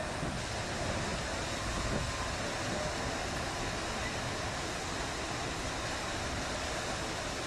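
Steady rushing of water from a FlowRider wave simulator, a thick sheet of water pumped up its padded slope, over a low, uneven rumble.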